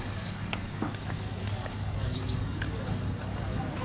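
Insects trilling in one steady, high-pitched note, over a low rumble.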